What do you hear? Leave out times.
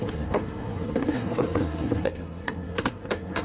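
Metal tongs knocking and scraping against a plastic tub and a stainless steel bowl as cut vegetables are scraped into batter and stirred, many short sharp clicks and clinks over a steady low rumble.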